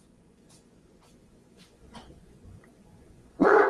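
A dog barks once, loudly, near the end, after a stretch of near silence.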